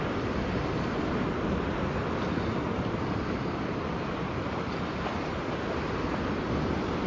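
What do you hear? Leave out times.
Shallow surf washing in and foaming around the legs, a steady rush of breaking waves.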